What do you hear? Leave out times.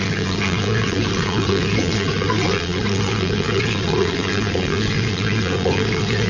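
Water running from a tap into a sink with splashing, as a face is rinsed by hand, over a steady low hum.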